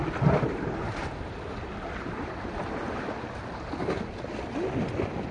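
Steady wash of sea waves with wind buffeting the microphone.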